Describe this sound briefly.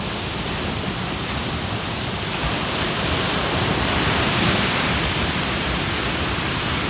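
Ocean surf breaking and washing up a sandy beach.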